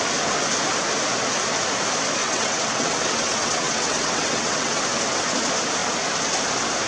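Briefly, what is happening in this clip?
Heavy rain falling, a steady loud hiss.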